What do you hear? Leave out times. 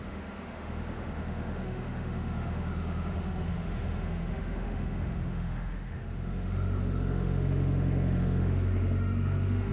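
Massey Ferguson tractor diesel engines working on a silage clamp, the engine note rising and falling with the throttle as the tractor drives over the grass heap.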